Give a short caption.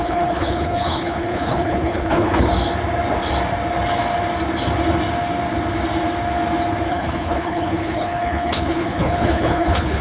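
Electric freight locomotive running, heard from the driver's cab: a steady two-tone hum over rumbling rail noise.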